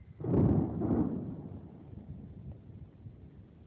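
Thunder from an overhead storm: a sudden crack about half a second in, a second peak a moment later, then a rumble that fades away over the next few seconds.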